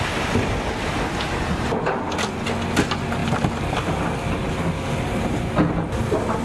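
Demolition din from a John Deere 350G excavator's diesel engine working as its attachment breaks into a brick and wood-framed building, with crunching masonry and scattered sharp knocks of falling debris.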